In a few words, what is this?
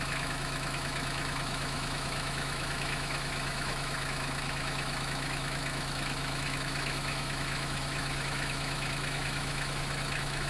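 tractor engine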